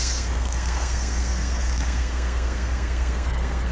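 Steady low electrical hum and faint hiss of the recording's background noise, with a brief faint hiss at the very start.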